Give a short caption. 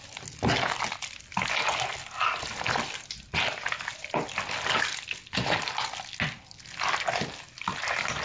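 Raw deer meat chunks being mixed and squeezed by hand in a plastic bowl to coat them with spices.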